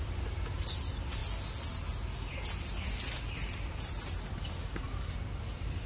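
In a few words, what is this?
cicada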